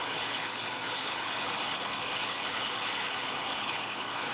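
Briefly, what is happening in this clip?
Large circular sawmill blade spinning with its belt-driven power unit running steadily.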